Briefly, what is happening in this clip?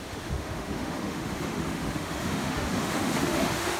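Ocean surf breaking and washing up the beach, with wind buffeting the microphone.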